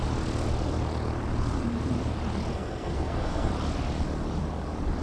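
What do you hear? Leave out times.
Light propeller aircraft's piston engine running steadily.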